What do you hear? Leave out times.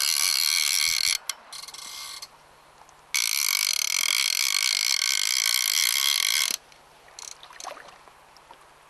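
A fly reel's click-and-pawl drag buzzing loudly as line is pulled off fast, typical of a hooked salmon running.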